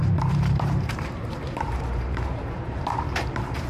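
A paddleball rally: the ball struck by paddles and bouncing, heard as a string of sharp, unevenly spaced pops, a few a second. A low rumble runs under the first second.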